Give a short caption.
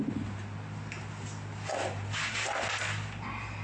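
Hands working on a motorcycle fork part at a workbench.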